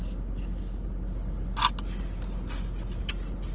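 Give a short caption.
Eating sounds: a plastic spoon clicking and scraping in a plastic sundae cup and wet mouth sounds of eating melted ice cream, over a steady low hum.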